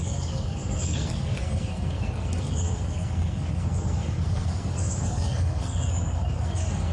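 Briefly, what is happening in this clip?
Wild birds chirping: many short, high, downward-sliding notes repeated all through, over a steady low rumble.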